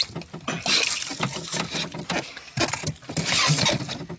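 Knocks, scrapes and wet slapping from a large diamond squid being handled into a box on a small wooden outrigger boat, in irregular bursts with two louder spells, about one and three and a half seconds in.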